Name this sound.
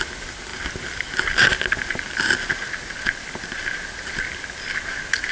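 knocks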